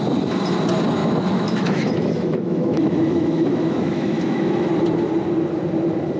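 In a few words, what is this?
airliner cabin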